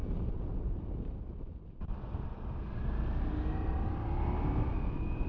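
Ducati Multistrada V4S's V4 engine and wind rush at road speed, heard from the bike itself. The sound dips briefly and cuts back in sharply a little over one and a half seconds in. In the second half a faint engine whine climbs slowly as the bike accelerates.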